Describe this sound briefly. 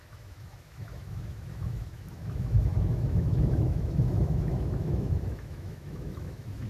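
Thunder rumbling.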